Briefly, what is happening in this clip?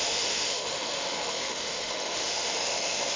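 Belt grinder running, with a steel knife blade held against the abrasive belt at the contact wheel.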